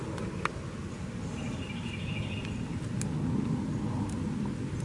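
Woodland ambience: a low steady rumble with a few faint clicks and rustles of leaves being handled, and a faint high note about two seconds in.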